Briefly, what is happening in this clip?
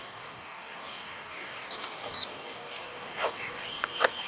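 Birds chirping and calling, short scattered calls throughout, over a steady high-pitched hiss.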